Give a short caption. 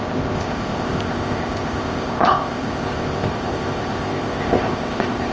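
Garlic cloves set down one by one on raw steaks in a metal baking pan, giving a few light clicks.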